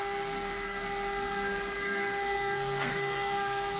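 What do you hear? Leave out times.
DIY CNC router spindle motor running with a steady high whine, the motor switched on through Mach3. Lower tones underneath shift in pitch a few times.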